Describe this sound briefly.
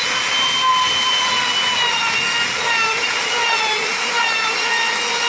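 A quick run of hammer taps on wood.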